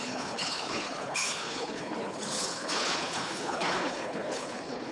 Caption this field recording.
dinner is served in the dining hall at the sanatorium "Gryf", the din of the pottery, dishes, people echoe beautifully on the stone floor. "h2"recorder.